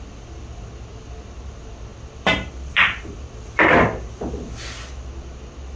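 Pool shot: the cue tip clicks against the cue ball, the cue ball clacks into the object ball about half a second later, and a louder knock with a short low tail follows about a second after that as the balls travel on.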